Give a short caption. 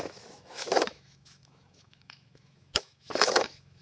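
Hockey pucks shot one after another with a Bauer AG5NT composite stick off a plastic shooting pad: about five shots, each a quick scraping sweep of the blade across the pad, with sharp clacks of stick and puck between them.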